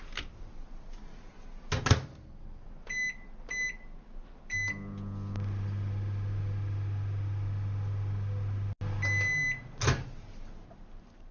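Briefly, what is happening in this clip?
A plastic food wrapper crinkling as it is torn open.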